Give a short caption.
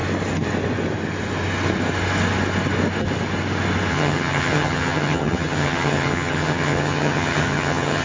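Diesel engine of a Ploeger MKC-4TR self-propelled spinach harvester running steadily under load while it cuts, a deep drone that slowly grows louder.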